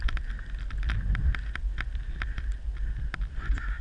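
Skiing through deep powder heard through a GoPro's housing: a steady low rumble of wind and snow with many sharp, irregular clicks and knocks, several a second.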